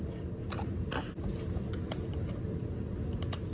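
Flat-head screwdriver turning out the handle screw of a Stihl 038 AV chainsaw: scattered small clicks of the blade working in the screw slot, the sharpest about a second in, over a steady low background hum.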